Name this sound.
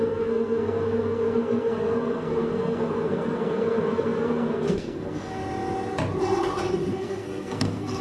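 elevator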